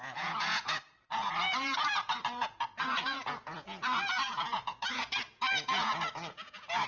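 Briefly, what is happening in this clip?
A flock of geese honking, many calls overlapping without pause.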